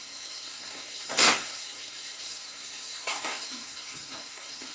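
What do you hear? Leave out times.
Diced onion and cumin seeds frying in hot oil in a wok: a steady sizzle.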